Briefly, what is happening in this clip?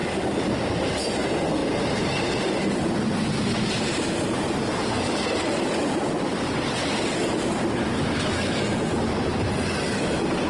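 Intermodal freight cars, trailer flatcars and double-stack container well cars, rolling past close by. Their steel wheels on the rails make a steady, loud rumble with scattered clicks and clacks.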